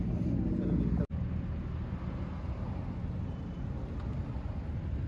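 Steady rumble of a moving road vehicle, engine and road noise, broken by a brief dropout just over a second in.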